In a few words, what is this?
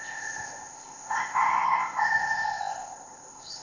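rooster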